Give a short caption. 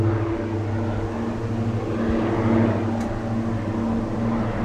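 Diamond DA-42 Twin Star's two propeller engines at takeoff power on the takeoff run and climb-out.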